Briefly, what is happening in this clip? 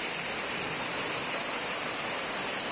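Prabhu maize thresher running at a steady load, its elevator conveyor carrying husked corn cobs up into the threshing drum: a loud, even machine noise with a steady high hiss over it.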